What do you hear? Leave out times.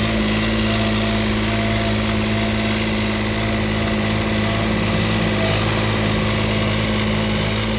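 Bobcat S70 skid-steer loader's small three-cylinder diesel engine running steadily while the loader drives and lifts its bucket.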